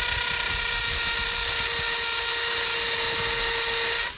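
Power drill with a masonry bit boring slowly into hard, old concrete. The motor runs with a loud, steady whine over a grinding hiss, and the whine drops away near the end.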